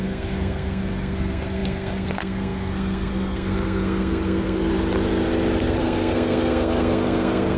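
A 2020 Toyota Camry SE idling steadily: a low rumble with an even hum, a little louder in the second half. Two short sharp clicks come about two seconds in.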